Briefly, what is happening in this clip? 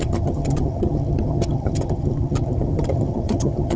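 Wooden spoon stirring a thick homemade soap mixture in a metal pot: faint, irregular clicks and scrapes of the spoon against the pot over a low steady hum.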